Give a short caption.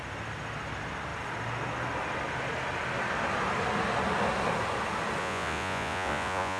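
Road traffic passing at night: several cars going by one after another, each a swell of tyre noise and low engine rumble that rises and fades.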